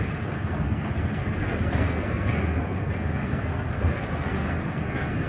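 VDL Citea 12m city bus heard from inside while driving: a steady low engine and road rumble, with light rattles.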